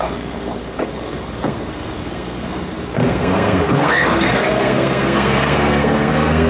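Car engine running while the car slides and turns on loose dirt. The sound grows louder about three seconds in, with a sharp noise near four seconds, then settles into a steady engine hum.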